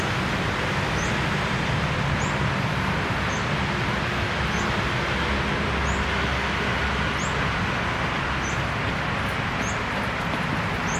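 Outdoor city-park ambience: a steady hum of distant city traffic, with a small bird's short, high chirp repeated about once a second. A single thump near the end.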